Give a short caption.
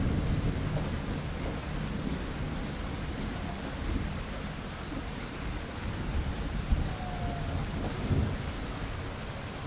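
Heavy rain falling steadily.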